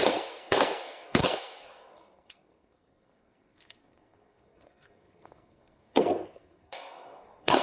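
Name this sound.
pistol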